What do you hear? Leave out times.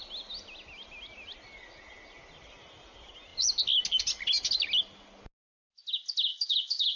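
Songbirds singing: several phrases of high, quickly repeated chirps and whistles with short pauses between them.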